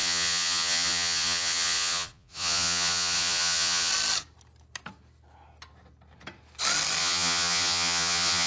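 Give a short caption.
A hand ratchet clicking in short spells as it breaks loose and turns out a 7 mm Allen brake caliper guide bolt.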